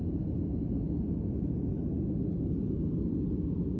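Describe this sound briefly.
Steady low roar of an airliner's jet engines and rushing air heard inside the cabin, with the aircraft climbing just after takeoff.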